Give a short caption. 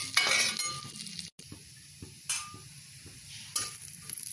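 Cumin seeds sizzling and crackling in hot ghee in a metal kadhai, with a metal spatula stirring and scraping the pan. The crackling is the seeds spluttering, the sign that the tempering is ready.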